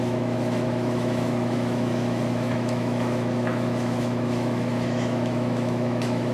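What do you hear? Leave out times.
Steady low hum of ventilation equipment, unchanging throughout.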